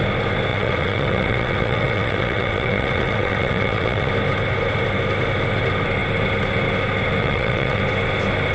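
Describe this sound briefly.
Bench drill press running steadily with a constant hum, while a resin-cast corn cob lure body is held to the spinning bit to drill the eye sockets.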